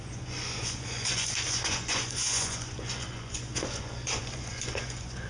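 Light handling and movement noises: scattered faint clicks and taps over rustling, as a person moves about and gets up from beside a motorcycle's front wheel.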